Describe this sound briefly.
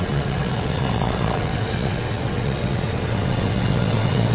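Toyota Hilux pickup's engine running steadily under load as it crawls up a muddy, rutted slope.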